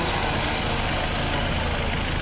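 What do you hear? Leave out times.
Heavy diesel engines running with a steady low drone as a loaded Ashok Leyland truck pulls out through soft mud, with a JCB 3DX backhoe loader working close by.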